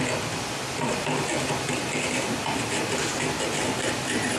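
Light, irregular metal clicks and taps, a few a second, as a small metal marking gauge is handled and shifted against a metal bar on a steel bench, with a sharper click near the end.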